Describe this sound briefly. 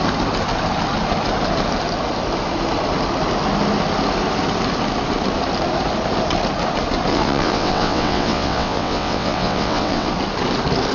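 LEGO City train's motor and wheels running along plastic track, heard close up from a camera riding on the train.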